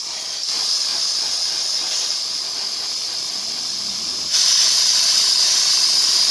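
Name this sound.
spray gun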